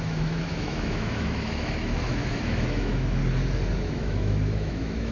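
Street traffic: a motor vehicle's engine running nearby with a low rumble, growing a little louder partway through.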